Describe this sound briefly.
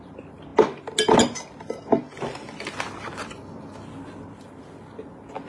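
Eating sounds.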